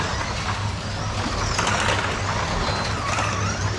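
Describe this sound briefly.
Two 1/24 scale Carrera slot cars running laps on a Policar track.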